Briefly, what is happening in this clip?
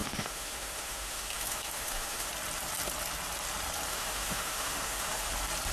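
Garlic, oil and cooking wine sizzling in a nonstick wok with a steady hiss.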